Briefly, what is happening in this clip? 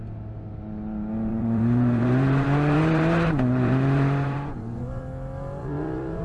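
Porsche 718 Cayman GT4 RS's naturally aspirated flat-six at full throttle on track, its pitch climbing high through the revs and dropping sharply at each upshift.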